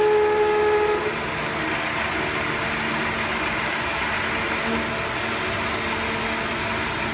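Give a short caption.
CNC mill cutting aluminium with a 10 mm three-flute long-series carbide end mill at 5000 rpm under flood coolant: a steady hiss of spindle, cut and coolant spray.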